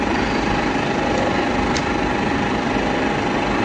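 Steady room noise without speech: an even hiss with a faint constant whine, and one faint click about two seconds in.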